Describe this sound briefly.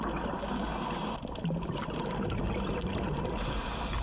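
Scuba diver's regulator breathing underwater: exhaled bubbles rush and gurgle in a steady, swelling wash, with a brief hiss from an inhalation now and then.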